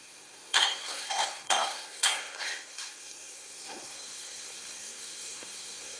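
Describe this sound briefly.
A utensil stirring and scraping coriander seeds, cumin and chana dal frying in oil in a metal kadai.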